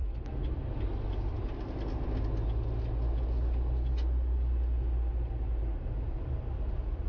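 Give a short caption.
Jeep Wrangler TJ being driven, heard from inside the cab: a steady low engine and road rumble.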